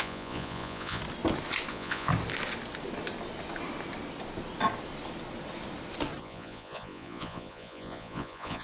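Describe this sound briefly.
Handling noise from a condenser microphone being fitted into its shock mount on a boom arm: a string of short plastic-and-metal clicks and knocks.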